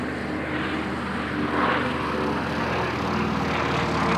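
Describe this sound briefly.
A DHC-4 Caribou's two Pratt & Whitney R-2000 radial piston engines and propellers droning steadily as the aircraft flies past.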